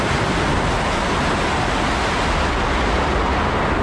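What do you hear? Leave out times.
Soyuz-2.1b rocket's kerosene-oxygen engines firing at ignition and liftoff: a loud, steady rocket roar that holds throughout.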